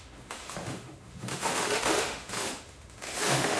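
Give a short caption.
Plastic bags and cardboard packing being handled and pulled out of an office chair's shipping box, crinkling and rustling in several loud swells.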